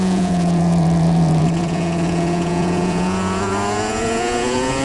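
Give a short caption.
350cc classic racing motorcycle engine at race speed, heard from on board: the revs climb and fall with the throttle, with a quick pitch jump at each gear change about half a dozen times. Wind noise and crackling from a damp camera microphone lie over it.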